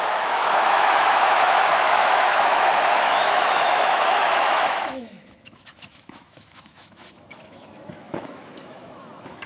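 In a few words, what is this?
tennis crowd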